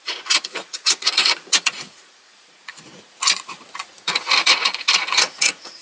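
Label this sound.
metal plaque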